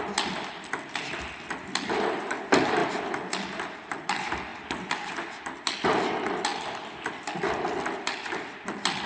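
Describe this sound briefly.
Table tennis multiball practice: celluloid-type balls struck by rubber bats and bouncing on the table, a run of sharp hollow clicks in quick succession, echoing in a sports hall.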